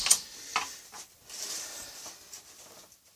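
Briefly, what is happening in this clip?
A sharp clank and a short scraping rattle as the makeshift jack-and-stand rig is shifted.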